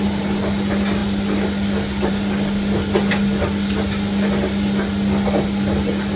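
KDK 15WUE07 kitchen window exhaust fan running with a low, steady hum and scattered light ticks. The hum cuts off at the very end.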